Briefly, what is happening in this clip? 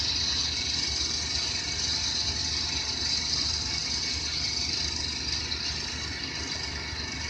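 Wheel loader's diesel engine running steadily as it pushes snow with its bucket, with a steady hiss over it.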